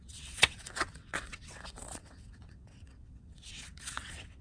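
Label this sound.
book pages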